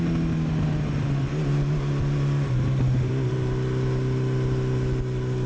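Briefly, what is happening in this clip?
1982 Suzuki GS1100E's air-cooled inline-four engine running under way, heard from the bike, its pitch rising and falling with the throttle.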